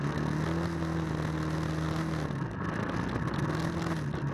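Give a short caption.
1999 Honda Fourtrax 300 ATV's single-cylinder four-stroke engine running under load while being ridden over mud and dirt trail, its pitch rising and falling with the throttle.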